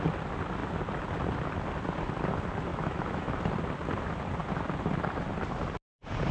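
Rain falling steadily on a surface: a dense, even spatter of small drop ticks, cut off for a moment about five and a half seconds in before it resumes.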